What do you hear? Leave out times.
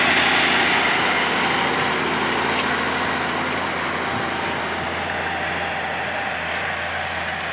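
Zanello 4200 tractor's diesel engine running steadily under load while pulling a disc harrow.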